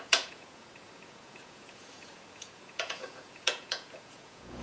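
Scattered light metallic clicks and taps from a screwdriver working screws on a metal stepper-motor mounting plate, the loudest about a third of a second in and a cluster of four more after about three seconds. A steady low hum fades in near the end.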